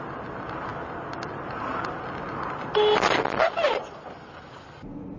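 Car driving heard through a dashcam: steady road and engine noise. About three seconds in comes a loud outburst lasting about a second, with a short steady tone and pitches that bend, and the sound then cuts abruptly to a quieter recording with a steady low hum.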